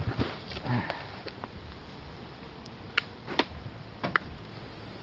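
A motorcycle engine dies away in the first half second, leaving a faint low hum and a few sharp clicks and knocks a few seconds in.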